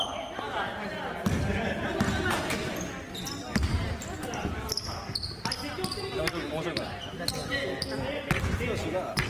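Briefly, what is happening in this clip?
A basketball bouncing on a wooden gym floor amid steady chatter from players and onlookers, echoing in a large hall, with several short knocks and high squeaks scattered through.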